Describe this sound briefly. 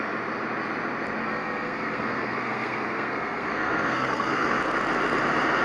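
Diesel engine of a British Rail Class 43 HST power car working as the train pulls away from a standstill and draws past, growing steadily louder.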